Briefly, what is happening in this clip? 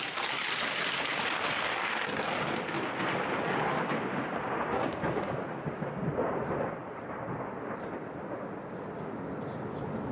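Close thunderclap.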